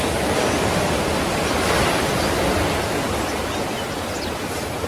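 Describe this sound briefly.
Ocean surf breaking along a beach: a steady wash of noise that swells and eases as the waves come in.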